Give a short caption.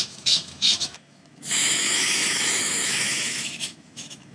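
Aerosol spray-paint can: about six quick rattling shakes.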